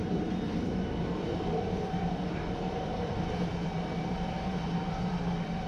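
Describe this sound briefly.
Glass-bottom tour boat's motor being throttled for manoeuvring.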